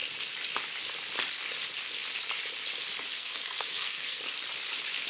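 Pieces of skin-on fish frying in hot oil in a pan: a steady sizzle, with a couple of faint ticks about a second in.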